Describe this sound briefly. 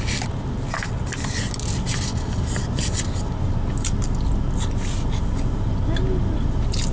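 A person biting into and chewing a Big Mac, with soft, irregular crunching and wet mouth clicks from the bun and shredded lettuce, over a steady low hum.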